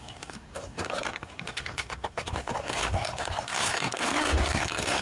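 Packaging crinkling and rustling as it is handled, with many small crackles and clicks, getting busier and louder from about three seconds in.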